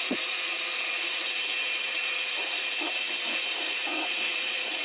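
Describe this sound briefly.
Milling machine running with a spinning end mill cutting an aluminium connecting rod to shape.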